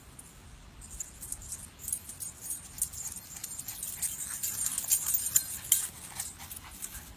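Dog tags on a Boston Terrier puppy's collar jingling as she runs back across the grass. The rapid metallic jingling grows louder from about one and a half seconds in, is loudest a second or two before the end, then eases.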